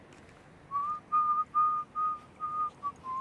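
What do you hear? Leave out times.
A person whistling a slow tune in short, clear notes, phrase after phrase, the pitch stepping gradually lower.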